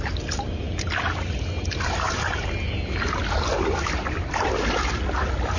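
Water splashing and dripping as a fishing net is pulled up out of shallow water and a person wades through it, in irregular bursts that are thickest around two and a half seconds in and again around three and a half to four and a half seconds in, over a steady low rumble.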